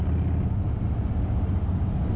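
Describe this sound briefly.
Harley-Davidson V-twin motorcycle engine running steadily under way, a low rumble with its pitch rising several times as the rider opens the throttle.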